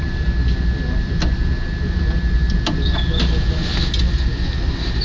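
Steady low machinery drone with a thin, constant high tone over it, and about five sharp clicks and knocks as the fire alarm panel's board and cover are handled.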